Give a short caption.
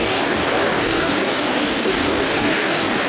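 Locomotive-hauled passenger train passing close by.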